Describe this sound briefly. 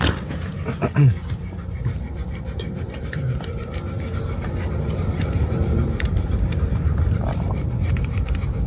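Car cabin noise.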